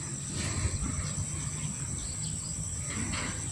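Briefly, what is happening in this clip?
A steady, high-pitched insect drone runs throughout, with a few soft rustling swishes.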